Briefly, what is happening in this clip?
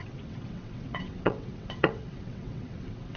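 Chopsticks, a frying pan and a ceramic baking dish clinking and knocking together as food is pushed out of the pan.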